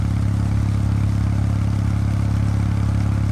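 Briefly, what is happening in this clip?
Kawasaki W800 Street's air-cooled parallel-twin engine running through its stock exhaust at a steady engine speed while the bike is ridden.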